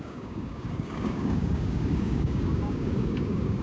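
Rough ocean surf breaking and washing up the sand, mixed with wind buffeting the microphone in a steady low rumble.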